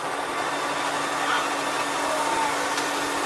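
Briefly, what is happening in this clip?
Bus engine running steadily at cruising speed with a constant low hum, mixed with tyre and road noise, heard inside the bus cabin.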